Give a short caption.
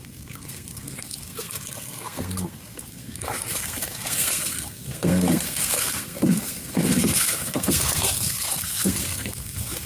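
Small wooden outrigger banca being pushed by hand through shallow water, with water sloshing and hissing around the hull.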